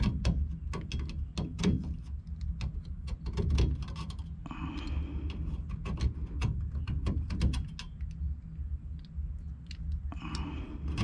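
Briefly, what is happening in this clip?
Handling and movement noise.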